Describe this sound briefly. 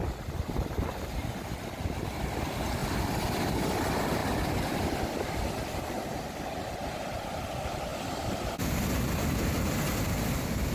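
Ocean surf breaking and washing over shoreline rocks, with wind buffeting the microphone.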